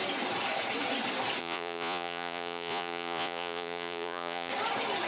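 Steady rush of water running into a shallow enclosure pool.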